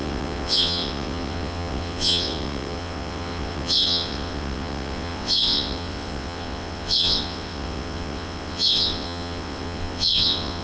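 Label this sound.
bird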